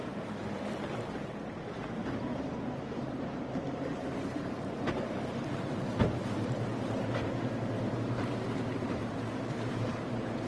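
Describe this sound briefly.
Outboard motors of boats running past at speed, a steady engine drone that changes pitch from one boat to the next, over the wash and spray of their wakes and waves. Wind buffets the microphone, and a few sharp knocks stand out.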